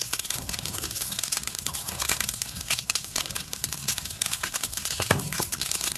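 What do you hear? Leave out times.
Charcoal fire crackling and popping rapidly and continuously under shellfish roasting on a wire grill.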